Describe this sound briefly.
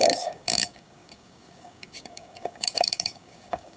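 Plastic wristwatch being handled, its face worked in and out of its plastic shell: scattered clicks and rattles of plastic in short clusters.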